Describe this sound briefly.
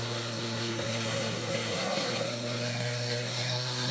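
International Harvester 1066 farm tractor's turbocharged six-cylinder diesel running flat out under heavy load while pulling a sled.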